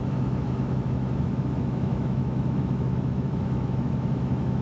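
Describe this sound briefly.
Ultralight aircraft's piston engine and propeller running steadily at cruise power, heard inside the cockpit, with an even hum and a steady higher whine over the rush of air, unchanging in pitch.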